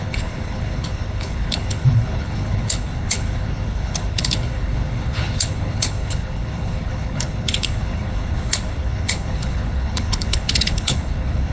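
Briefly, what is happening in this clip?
Click-type torque wrench ratcheting on cylinder head bolts, sharp metallic clicks coming in irregular short runs as each bolt is brought up to about 35 Nm in the tightening sequence.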